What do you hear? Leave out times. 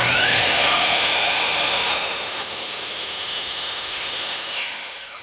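DeWalt DWS779 12-inch sliding miter saw with a 60-tooth blade.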